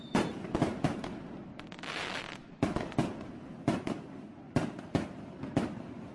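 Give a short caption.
Fireworks and firecrackers going off in a run of sharp, irregular bangs.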